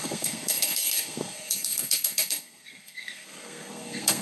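Hand ratchet wrench clicking in three quick runs of strokes, tightening the mounting bolt of a coil-spring shock absorber.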